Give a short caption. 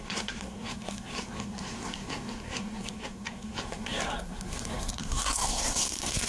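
Fried chicken being bitten and chewed close to a microphone.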